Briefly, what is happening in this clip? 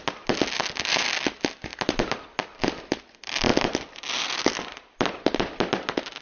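Category 2 consumer fireworks firing shot after shot in quick succession, a rapid series of sharp bangs.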